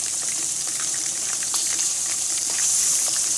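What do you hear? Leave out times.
Hot oil sizzling steadily as battered pieces deep-fry in a frying pan: a dense hiss full of fine crackles.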